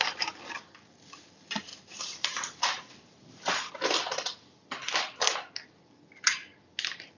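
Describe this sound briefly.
Plastic food packaging crinkling and rustling in irregular bursts, with small clicks and knocks as it is handled.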